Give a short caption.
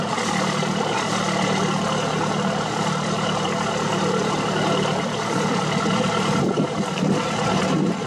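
A river cruiser's inboard engine running steadily at low speed: a constant low hum.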